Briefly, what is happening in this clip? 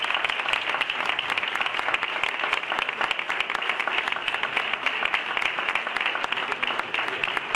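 Audience applauding, long and sustained.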